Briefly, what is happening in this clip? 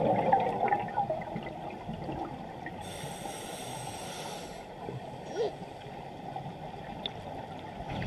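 Scuba diver breathing through a regulator, heard from inside an underwater camera housing.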